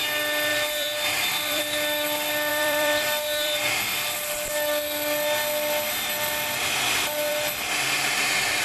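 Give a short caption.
CNC router spindle cutting a carved relief into wood.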